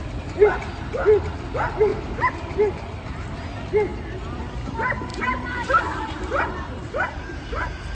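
A dog barking repeatedly in short barks, roughly one or two a second, with people talking in the background.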